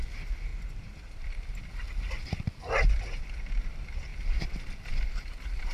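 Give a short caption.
Wind buffeting and rumble on a fast-moving action camera, with knocks and rattles from bumps along a dirt trail.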